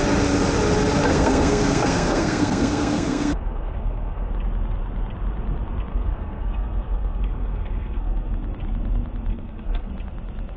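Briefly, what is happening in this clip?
Steady road and engine noise inside a car driving on a highway, picked up by a dashcam microphone.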